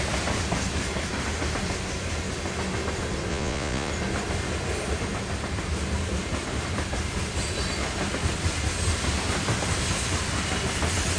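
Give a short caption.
Loaded covered hopper cars of a freight train rolling past, steel wheels clicking over rail joints over a continuous rumble.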